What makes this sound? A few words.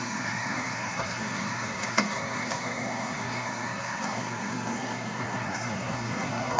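soft serve machine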